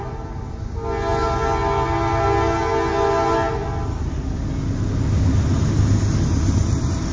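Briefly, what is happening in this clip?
CSX freight locomotive's multi-chime air horn sounding five blasts: a short one, three long ones.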